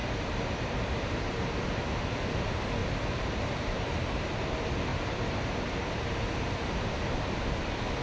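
FS E.652 electric locomotive running steadily at low speed, its cooling blowers giving a continuous rushing noise with a faint steady tone in it, under a low wind rumble on the microphone.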